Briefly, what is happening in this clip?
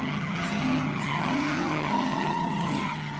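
Pontiac Firebird doing donuts in heavy tyre smoke.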